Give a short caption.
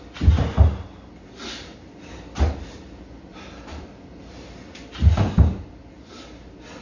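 Repeated thuds of a person doing burpees on a gym floor mat.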